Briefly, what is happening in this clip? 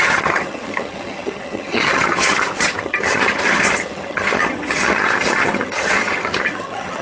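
Fingers sorting through shelled walnut pieces on a metal tray: irregular rustling and light clattering of the nut pieces scraping against the tray.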